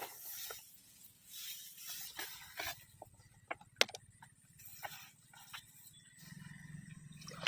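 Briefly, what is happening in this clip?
Rice plants rustling and shallow muddy paddy water sloshing as hands grope between the stalks picking up freshwater snails.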